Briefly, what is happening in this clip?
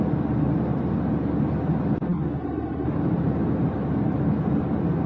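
Steady low drone of airliner cabin noise.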